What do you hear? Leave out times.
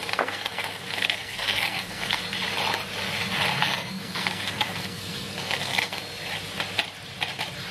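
Numatic Henry vacuum cleaner running with a steady hum.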